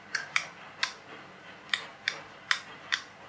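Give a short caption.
Sharp clicks and taps of the hard red plastic parts of a partly dismantled IKEA LJUSA wind-up torch as they are handled and turned over.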